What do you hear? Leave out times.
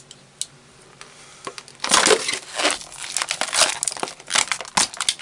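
Danner Mountain Light hiking boots stomping on and crushing a paper drinking cup and a plastic drinking cup on a tile floor.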